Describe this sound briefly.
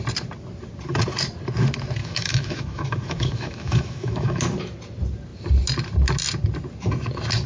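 Scattered light clicks and taps of hard plastic Mega Bloks building-toy pieces being handled, a clear plastic door on a small toy cabinet being worked.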